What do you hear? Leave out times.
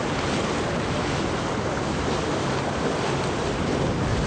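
A Fairline Targa 52 motor yacht's engines drone steadily as it runs past at speed, over the rush of its bow spray and wake, with wind buffeting the microphone.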